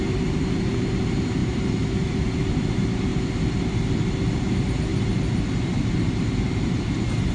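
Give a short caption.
Airliner cabin noise while the plane taxis after landing: a steady low rumble from the engines at idle and the rolling wheels, with a constant hum running through it.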